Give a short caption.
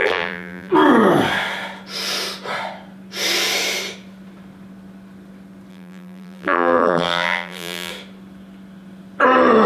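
A man's heavy breathing under a 225-pound barbell bench press: short, sharp breaths as he braces.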